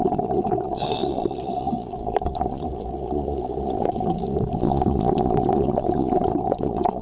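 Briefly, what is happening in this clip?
Underwater recording: a steady low rumble and hum.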